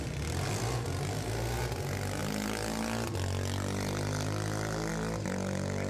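Drag racing car's engine at full throttle, its pitch climbing steadily through the run, with two brief breaks in the sound about three and five seconds in.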